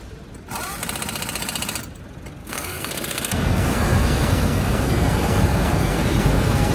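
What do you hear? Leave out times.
Tractor assembly-plant floor noise.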